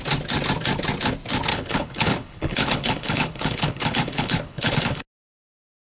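Typewriter keys being struck in a rapid, uneven run, with a short pause about halfway and one louder strike just after it; the typing stops suddenly about five seconds in.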